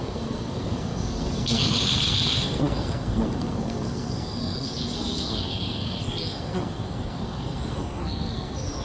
Ottignies-Louvain-la-Neuve, Belgique - One hour in the crazy life of a dung
Process is simple. I was walking in the Lauzelle forest. I found the place uninteresting mainly because of the quite crowded people here, and also the motorway far distant noise. But, wind in the trees was beautiful. I encontered an horse and... a big dung fall onto the ground. The flies went immedialtly on it. I put the two microphones into the hot poop and all was made, that's all I can say. It's like that, on a hot and lazy public holiday, walkers saw a stupid guy recording a dung during an hour !
25 May 2017, ~15:00